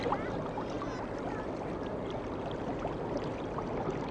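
Steady rush of flowing river water, with a few faint high chirps in the first second.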